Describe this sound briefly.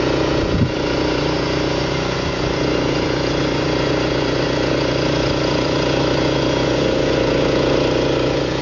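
Small gasoline engine of a homemade band sawmill running steadily at working speed while the band blade cuts through a pine log; its note shifts slightly now and then as the load changes.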